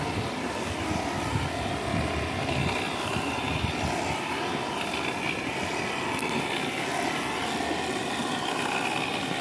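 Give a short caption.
Steady hum of a small camera drone's propellers in flight, several tones held together.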